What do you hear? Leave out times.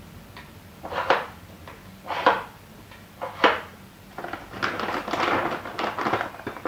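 Wooden Dog Twister treat puzzle being handled.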